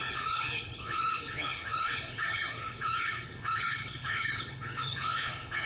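A flock of birds calling together: many short, arched, rising-and-falling calls overlapping several times a second.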